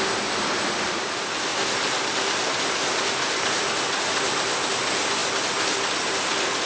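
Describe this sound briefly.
Corrugated-box production machinery running: conveyors and a Bobst Expertfold folder-gluer working at speed, a dense steady clatter with a constant hum underneath and a faint high whine.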